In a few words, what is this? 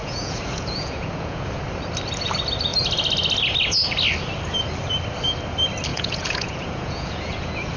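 birds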